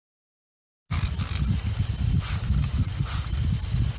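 Silence for about a second, then crickets trilling steadily outdoors over a louder, uneven low rumble on the microphone.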